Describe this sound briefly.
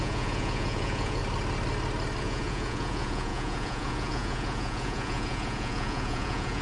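An engine idling steadily with a low, even hum.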